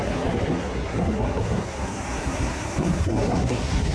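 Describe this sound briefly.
Heavy water rushing through the open spillway gates of a dam, a loud, steady rumbling roar.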